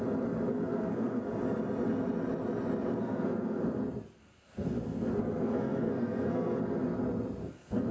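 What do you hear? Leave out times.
Gas forge burner running at full heat with steady, loud flame noise while the gas-to-air mix is being tuned.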